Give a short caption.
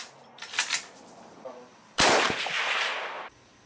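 Mosin-Nagant bolt-action rifle firing 7.62×54R soft-point rounds.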